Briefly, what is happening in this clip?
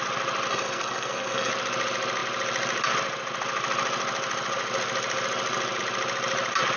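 Siruba T828-45-064M two-needle lockstitch industrial sewing machine running steadily as it stitches through fabric.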